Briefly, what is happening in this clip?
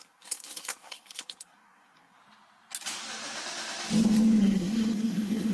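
Clicks and key sounds.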